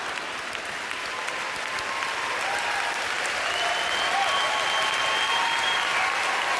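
Large theatre audience applauding, the dense clapping growing a little louder as it goes on.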